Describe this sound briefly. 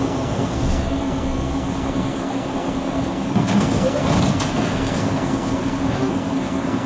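Inside an NGT8B low-floor tram: the rolling noise dies away as it halts at a stop, leaving a steady electrical hum from the standing car.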